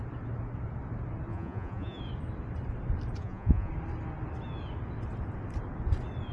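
Steady rumbling noise from a cat-worn camera moving outdoors, with a few faint short chirps and a soft thump about three and a half seconds in.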